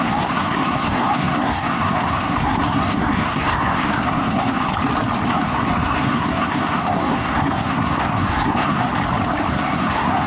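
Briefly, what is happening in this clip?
Mountain stream water pouring over boulders in a small cascade, a steady splashing flow with no change in level.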